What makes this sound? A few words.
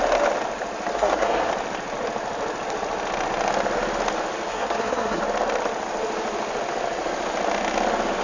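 vehicle engine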